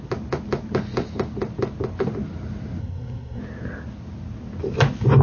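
A quick, even run of about a dozen light clicks, about five a second, then a few louder knocks near the end, from hands working alligator-clip test leads and a multimeter on a tile counter.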